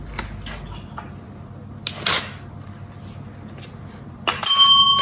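A few faint clicks and a short rustle, then near the end a tap bell is struck once, giving a sharp strike and a clear ringing tone that fades slowly. The ring is the training signal that a treat is coming.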